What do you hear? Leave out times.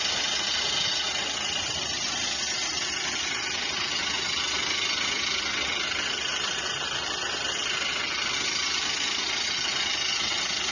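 Excavator-mounted PD-90 rock drill hammering its rod into rock, a dense, fast, steady percussive rattle over the running diesel engine of the carrier excavator.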